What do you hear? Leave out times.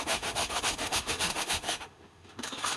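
Handsaw cutting through wood at the base of a turned vase on the lathe, parting it off.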